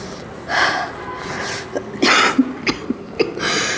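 A person coughing in short bouts, a faint cough about a second in and the loudest just after two seconds.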